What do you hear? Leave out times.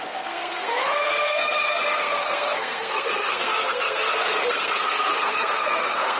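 Radio-controlled electric speedboats running fast on open water: a high motor whine over the hiss of the hulls through the water.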